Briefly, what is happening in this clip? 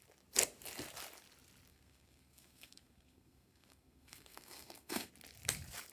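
Hands kneading, pressing and stretching a large mass of glossy slime, giving irregular sticky pops and crackles.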